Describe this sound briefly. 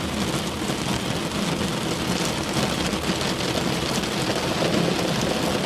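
Rain beating on a car's body: a steady hiss of rainfall with many small drop ticks, even throughout.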